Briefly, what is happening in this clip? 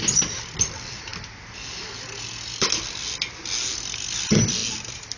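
BMX bike ridden around skatepark ramps and asphalt: several sharp knocks of the wheels and frame striking and landing, and the ticking of the rear hub's freewheel ratchet while coasting.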